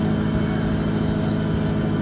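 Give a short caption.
Walter indexable 45° chamfer milling cutter with tangential LNHU inserts, driven by a horizontal milling spindle, cutting a chamfer along the edge of a metal workpiece: a loud, steady machining hum with several held low tones.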